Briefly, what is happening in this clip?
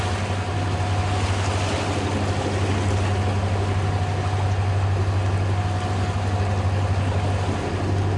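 The catamaran's two engines running at a steady drone under motor, with water rushing past.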